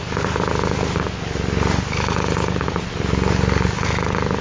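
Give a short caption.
Himalayan cat purring steadily.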